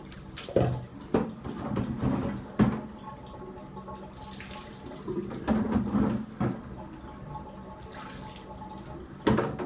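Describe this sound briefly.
Bathroom sink tap running and splashing while a French bulldog is washed in the basin, with irregular louder splashes as hands scrub its wet coat.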